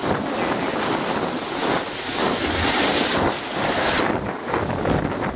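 Wind buffeting an action camera's microphone as it moves fast over the water, mixed with the rush and spray of water under a wakeboard. The wind hiss eases a little about four seconds in.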